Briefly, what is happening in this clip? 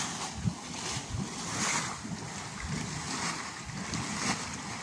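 Spring water welling up and churning through a shallow pool, a steady rushing splash.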